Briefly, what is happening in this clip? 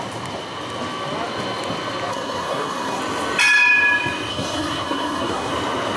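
Blue-and-white low-floor city tram rolling past close by on street rails, its rumble growing louder as it nears.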